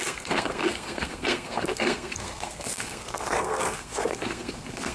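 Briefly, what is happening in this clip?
Close-miked eating sounds of a person biting and chewing cakes and macarons: continuous wet smacking and chewing.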